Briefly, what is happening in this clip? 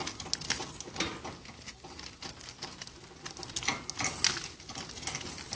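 Budgerigar pecking at and nudging a small clear plastic foraging toy across the cage floor, making irregular clicks and taps of beak on plastic with a light rattle of seed.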